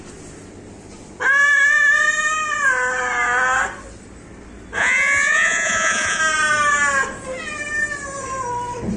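Domestic cats meowing: three long, drawn-out meows of about two seconds each, the last one fainter.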